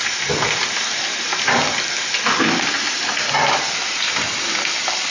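A fork stirring thick tzatziki in a plastic tub: several short, wet squelches and scrapes against the plastic over a steady hiss.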